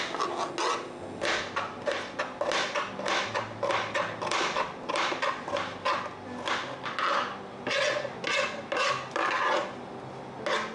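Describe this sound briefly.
Kitchen knife chopping potato on a cutting board.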